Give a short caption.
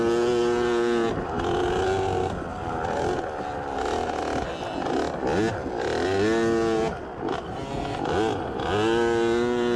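A 50cc two-stroke kids' dirt bike engine revving, its pitch rising and falling again and again with the throttle. Several long climbs in pitch stand out.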